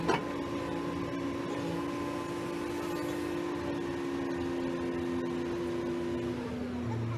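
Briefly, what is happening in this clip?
Bored piling rig running steadily.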